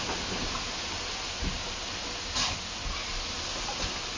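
Water steaming off the hot stones of a homemade sauna stove: a steady hiss with one brief louder spurt about two and a half seconds in.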